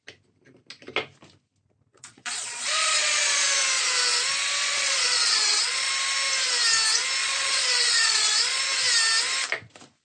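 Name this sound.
cordless drill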